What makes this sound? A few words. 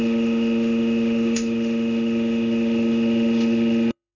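electrical hum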